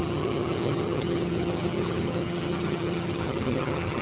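Loaded cargo truck's diesel engine running steadily at low speed under load as the truck crawls over a rough, rutted road, a constant low hum.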